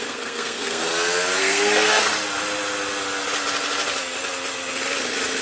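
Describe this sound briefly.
KTM EXC 125 two-stroke single-cylinder engine ridden at low revs on a motorcycle, with a handful of short throttle blips whose pitch rises and falls back.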